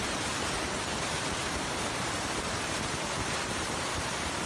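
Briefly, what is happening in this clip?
Steady, loud rushing hiss like rain or running water, with a few faint ticks in it.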